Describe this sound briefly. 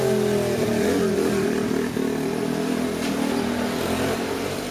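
Car engine running, heard from inside a moving car with road noise.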